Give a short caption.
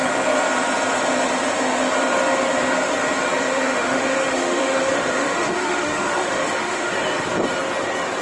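Maroon JR West 103 series electric train moving along the platform track: a steady run of motor and wheel noise with a few steady whining tones.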